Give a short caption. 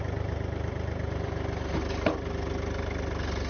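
Mahindra 295 DI Turbo tractor's diesel engine running steadily at raised speed while its hydraulics tip a loaded trailer, with three short sharp knocks.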